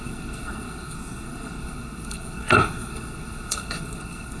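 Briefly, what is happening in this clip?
A raw whole chicken handled on a wooden cutting board.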